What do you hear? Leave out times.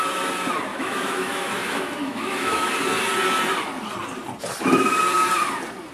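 Electric motor of a battery-powered Thomas the Tank Engine ride-on toy train whining as it runs, its pitch sliding up as it starts and down as it stops, several times.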